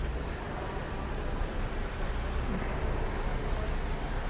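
Steady street and traffic noise with a rush of air from riding a bicycle, no single event standing out.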